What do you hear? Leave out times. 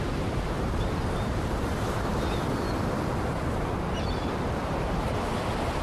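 Steady wash of surf.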